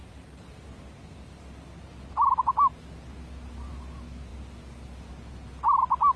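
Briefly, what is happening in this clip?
Zebra dove (merbok) cooing.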